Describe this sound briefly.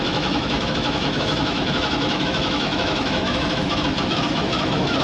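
Boat's diesel engine running steadily.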